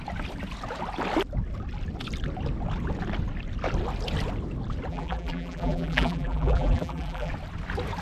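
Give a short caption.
Water lapping and gurgling along the hull of a sea kayak as it is paddled over calm sea, with a low steady rumble underneath.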